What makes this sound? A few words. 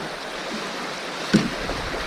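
river rapids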